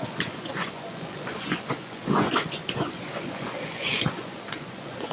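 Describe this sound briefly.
Tabby kitten play-fighting with a sleeved arm.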